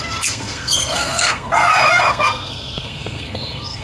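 Aviary fowl calling: one sharp rising call about half a second in, then a burst of harsh, rapid calls around two seconds in that stops well before the end.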